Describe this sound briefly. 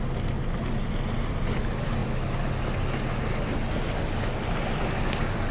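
Steady wash of sea water against a rock jetty with wind on the microphone, under a faint low steady hum.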